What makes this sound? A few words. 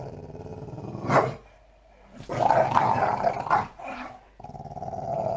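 dog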